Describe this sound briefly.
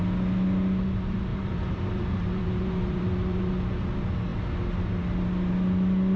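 Lotus Exige 350 Sport's supercharged 3.5-litre V6 pulling hard at fairly steady revs.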